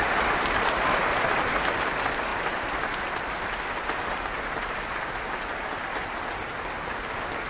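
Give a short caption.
A large concert-hall audience applauding steadily.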